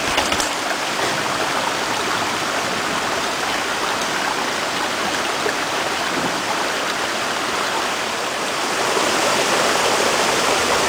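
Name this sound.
stream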